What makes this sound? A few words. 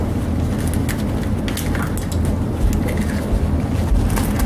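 mixing bowl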